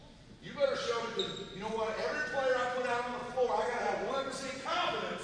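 A man's voice talking in a large, echoing gymnasium, with a brief sharp knock near the end.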